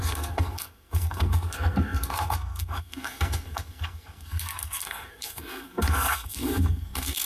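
A small cardboard box being handled and opened: irregular clicks, taps and paper rustles as its lid, insert and paper leaflet are moved and lifted out.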